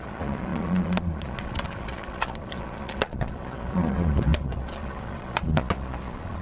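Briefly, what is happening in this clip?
Plastic case and keys of a Dell laptop creaking, clicking and snapping as a car tyre rolls slowly onto it and presses down, over the car's low engine rumble.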